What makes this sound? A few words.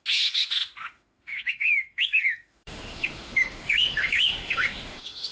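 songbirds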